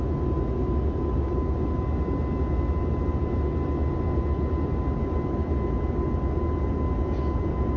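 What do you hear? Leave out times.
Jet airliner cabin noise after takeoff: the engines and the airflow give a steady, loud rumble with a thin, steady high whine over it, and a few faint ticks.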